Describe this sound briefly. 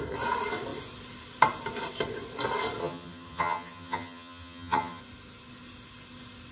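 Slotted spatula scraping and knocking against a non-stick pot while butter and garlic sizzle.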